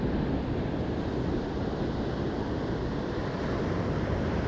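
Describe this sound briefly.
Surf breaking and washing up the beach, with wind buffeting the microphone, a steady rushing noise.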